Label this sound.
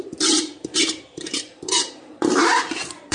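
spoon scraping pot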